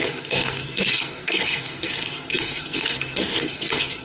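Wooden spoon stirring diced apples cooking in sugar and lemon juice in a steel pot, scraping and tapping irregularly against the metal sides and bottom.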